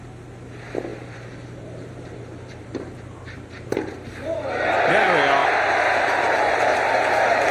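Tennis rally on a clay court: several sharp racket-on-ball hits a second or two apart. About four and a half seconds in, the crowd breaks into loud cheering and shouting that carries on.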